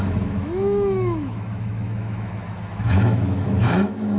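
Dodge Charger R/T's 5.7-litre HEMI V8 at the tailpipes, breathing through a 2¼-inch X-pipe cat-back with Carven R-Series mufflers and the resonators deleted. It is revved up and back down about a second in, settles to idle, then is blipped twice more near the end.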